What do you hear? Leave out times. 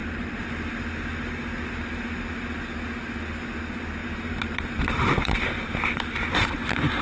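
A boat's engine running steadily at idle, a low even hum.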